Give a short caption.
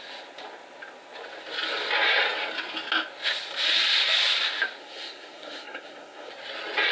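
Scoring stylus drawn through cardstock along the grooves of a scoring board.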